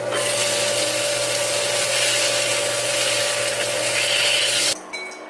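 Food sizzling in a pan on the stove, a steady hiss over a constant low hum, which cuts off abruptly about five seconds in.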